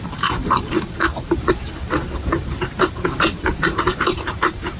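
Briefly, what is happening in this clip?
Close-miked chewing of crispy fried dynamite lumpia (chili peppers rolled in spring-roll wrapper).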